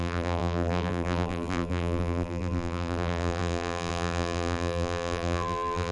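Sailing yacht's powered cockpit winch hauling the halyard to hoist the sails, a steady motor whir with a couple of short squeaks near the end.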